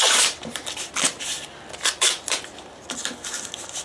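Hand-work sounds at a guitar workbench: one short rasp of masking tape pulled off the roll about half a second in, then scattered light taps and rustles as the protective sheet is pressed down and the slack strings are handled.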